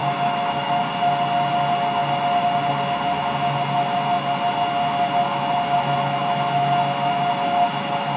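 A steady hum with a constant high whine over a hiss, and a low throb that comes and goes.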